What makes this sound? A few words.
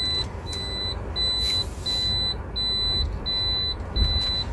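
car chime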